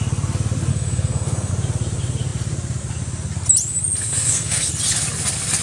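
A steady low hum underneath; about three and a half seconds in, a sudden shrill high-pitched squeal that holds briefly and then drops away, followed by quick crackling of dry leaves as macaques scramble across the leaf litter.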